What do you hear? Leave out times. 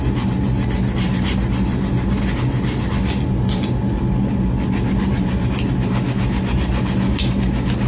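Hand nail file and buffer rasping across fingernails in rapid, steady back-and-forth strokes as the nails are shaped.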